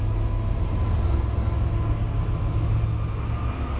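A string of BNSF diesel-electric freight locomotives running light (a power move) passes close by at speed: a loud, steady rumble of diesel engines and rolling wheels.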